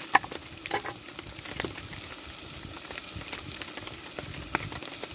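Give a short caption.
Sliced shallots, chillies and garlic sizzling in oil in a pot.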